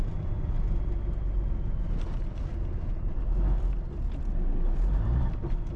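1983 Kenworth K100 cabover truck under way, heard inside the cab: its diesel engine and road noise make a steady low rumble.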